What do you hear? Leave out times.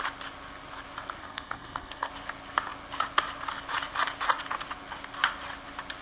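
Plastic spoon stirring a thick, creamy mix of mayonnaise, shampoo and conditioner in a plastic bowl, with irregular light clicks and taps of the spoon against the bowl.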